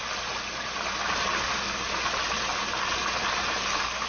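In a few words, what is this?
deep frying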